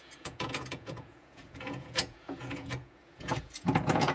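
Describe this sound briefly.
Grips and brass plumbing fittings clicking, knocking and scraping as a double check valve is worked back into place on a water pipe and its nuts tightened.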